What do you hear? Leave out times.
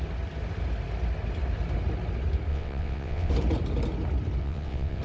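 Steady low rumble of a vehicle's engine and running gear on the move, with a few faint clicks and rattles.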